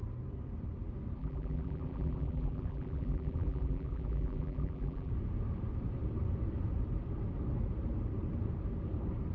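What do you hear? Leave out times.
A car running at highway speed, heard from inside the cabin: steady tyre and road noise with a low rumble.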